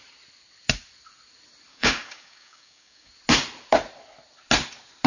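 Flat wooden boards striking and packing down earth by hand, about seven separate blows at uneven intervals, the strikes of two people working side by side.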